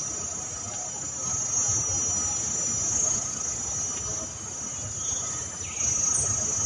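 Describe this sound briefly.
Insects trilling steadily and high-pitched in the background, faint.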